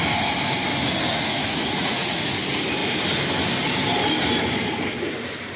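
Freight train of autorack cars rolling past, wheels running loudly on the rails; the last car goes by and the sound fades away from about five seconds in.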